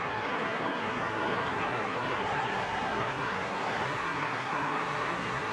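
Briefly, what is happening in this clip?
Jet noise from an Airbus A380's four engines: a loud, steady rumble.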